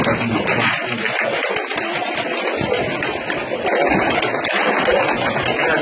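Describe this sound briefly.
Domestic pigeons cooing steadily.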